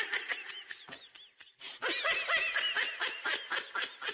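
A person laughing hard in quick, high-pitched bursts, in two runs with a short pause about half a second in.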